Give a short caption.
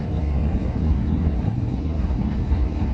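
Low, steady rumble of a distant intermodal freight train, mixed with wind on the microphone.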